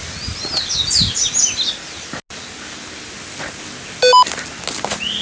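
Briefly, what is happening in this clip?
Wild birds chirping and calling in short high phrases over faint outdoor noise.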